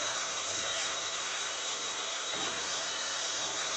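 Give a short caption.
Steady street noise of a small goods truck's engine running.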